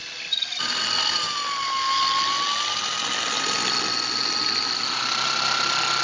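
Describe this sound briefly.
Electric drill spinning a eucalyptus stick through the cutting blade of a dowel-maker jig at the 18 mm hole, shaving it into a round dowel: a steady whine with a cutting rasp.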